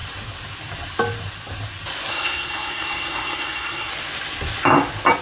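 Shrimp and vegetables sizzling in a hot wok; the sizzle grows louder about two seconds in as the boiled spaghetti goes into the pan. Two sharp clinks near the end.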